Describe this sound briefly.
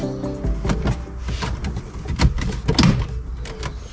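Plastic dashboard trim of a VW T6 being pressed and clipped back into place around the head unit: a run of clicks and knocks.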